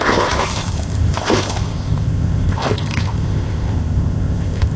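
A hooked largemouth bass splashing and thrashing at the water's surface as it is reeled in, three short splashes about a second apart.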